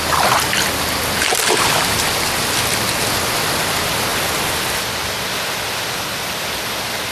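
Shallow river water flowing with a steady rush. Two splashes about a second apart come near the start as hands dip into the water, the second one louder.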